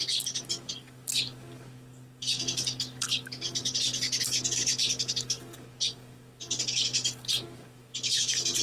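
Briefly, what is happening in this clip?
Blue tit bathing in a shallow birdbath.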